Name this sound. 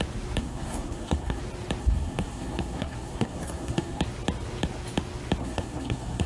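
stylus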